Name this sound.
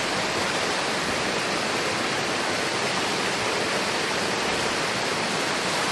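water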